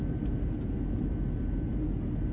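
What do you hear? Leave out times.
Steady in-flight cabin noise of an Airbus A320-200 heard from inside the cabin: a dense, even low rumble of engines and airflow, with a faint steady high whine above it.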